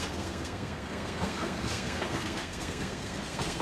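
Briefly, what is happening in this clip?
A CSX freight train's cars rolling past, steel wheels clacking over the rail joints.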